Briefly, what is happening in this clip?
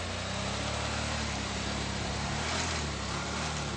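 Mud-bogging ATV's engine revving up and down as it ploughs through a flooded mud hole, with water and mud splashing off its big tyres.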